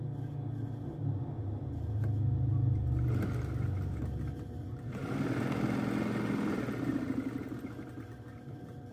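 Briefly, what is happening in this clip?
Electric sewing machine stitching a seam.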